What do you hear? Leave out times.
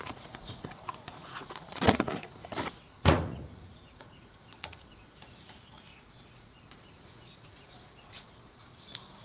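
Clunks and clicks of a scooter battery and its hardware being handled.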